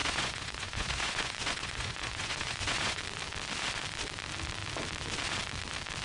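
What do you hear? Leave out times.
Steady crackling hiss like static.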